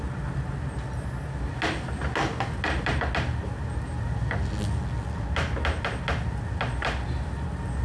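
Vibration-plate exercise machine running with a steady low hum, overlaid by irregular sharp clicks and knocks, several in quick succession.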